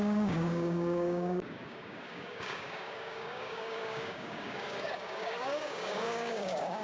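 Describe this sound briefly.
Rally cars at full speed on a gravel stage, engines revving up and down through the gears as they pass close by. There are two loud passes, and each one cuts off suddenly.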